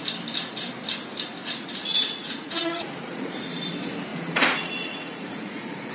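Metal clinks and knocks from a steel platform-scale frame and a steel pipe column being handled: a quick run of light clicks, one of them ringing briefly, then a single louder metallic knock about four and a half seconds in.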